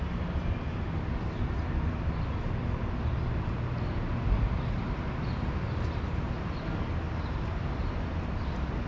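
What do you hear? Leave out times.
Steady city street noise: a low traffic rumble of passing and idling vehicles.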